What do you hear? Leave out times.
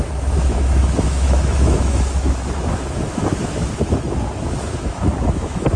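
Wind blowing across the microphone over a steady low rumble and the wash of harbour water.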